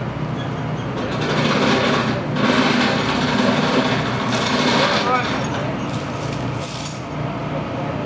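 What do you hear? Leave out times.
Heavy equipment's diesel engine running steadily.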